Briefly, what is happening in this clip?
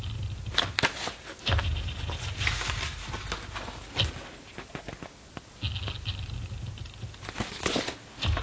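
Pages of a paperback manga being flipped and the book handled: soft paper rustles and light taps scattered throughout, over a faint low hum that comes and goes.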